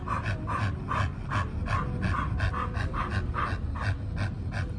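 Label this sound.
dog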